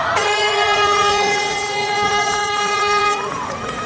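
Start horn, likely an air horn, sounding one long steady note of about three seconds: the signal that starts the triathlon swim. Crowd voices can be heard around it.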